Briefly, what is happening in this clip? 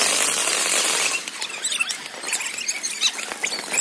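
Ground fountain firework spraying sparks.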